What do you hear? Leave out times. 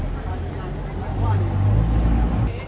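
Busy street ambience.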